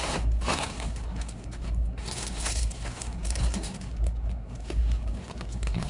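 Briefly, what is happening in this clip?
Plastic poly mailer and the clear poly bag around a shirt crinkling in irregular bursts as the bagged shirt is pushed into the mailer and the mailer is folded and pressed shut by hand, over a steady low hum.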